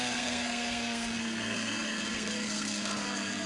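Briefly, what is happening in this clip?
Motorcycle engine running at road speed, heard from the bike itself over wind noise, its pitch falling slowly and steadily as the bike eases off.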